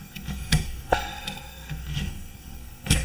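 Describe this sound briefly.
A knife cutting a thin strip off a piece of linoleum against a metal bar.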